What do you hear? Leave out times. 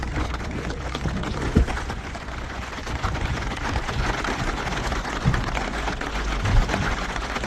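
Rain pattering steadily on a surface: a dense, even spread of fine drops throughout.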